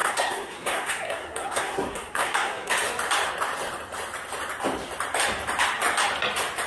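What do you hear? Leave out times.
Table tennis ball clicking repeatedly.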